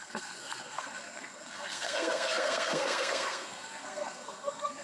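Water splashing and lapping as macaques swim in a muddy pool, with a louder stretch of splashing in the middle.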